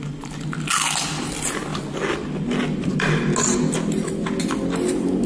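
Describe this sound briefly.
Close-up chewing and crunching of seroja, a crisp Sundanese snack, eaten with fried noodles.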